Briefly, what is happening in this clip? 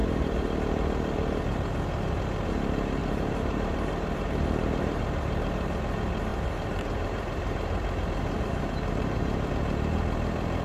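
Jeep Gladiator Rubicon's engine working as the truck crawls up a steep rocky hill.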